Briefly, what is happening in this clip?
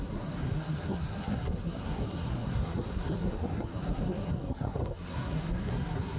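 Motorcycle engine pulling away.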